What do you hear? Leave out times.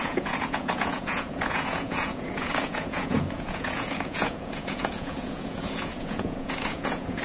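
Scissors cutting a circle out of a folded sheet of green paper: faint, irregular snips and paper rustle.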